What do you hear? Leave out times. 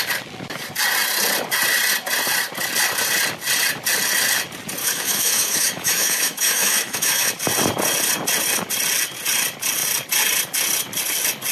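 A lathe gouge cutting a spinning wood blank on a wood lathe: a loud scraping of steel on wood, broken by many short irregular gaps as the tool bites and shavings fly off.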